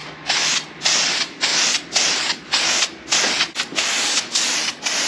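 An aerosol spray-paint can spraying black paint onto exhaust headers in short hissing bursts, about two a second.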